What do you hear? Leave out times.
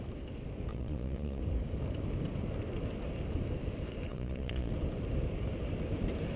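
Mountain bike rolling fast down a dry dirt and rock singletrack: wind rumble on the camera microphone mixed with tyre noise on the dirt, growing louder as speed picks up, with a few sharp clicks and knocks from the bike over rocks.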